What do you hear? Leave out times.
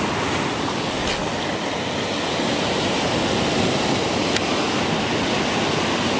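Ocean surf: waves breaking and foamy water washing up the beach in a steady roar of noise.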